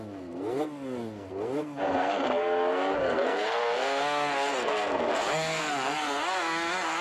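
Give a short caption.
Repsol Honda RC213V MotoGP bike's V4 engine revving hard, its pitch rising and falling in quick swoops as the throttle is worked.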